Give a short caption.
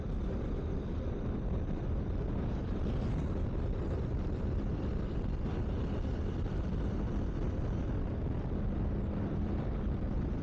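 Motorcycle riding heard from a helmet-mounted camera: loud, steady wind rush on the microphone over the bike's engine.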